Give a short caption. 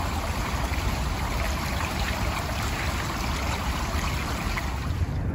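Small woodland creek flowing with a faint, steady trickle.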